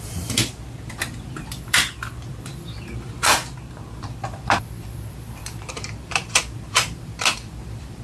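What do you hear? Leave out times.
Sharp clicks and taps from an empty metal watercolour tin with plastic half pans being handled.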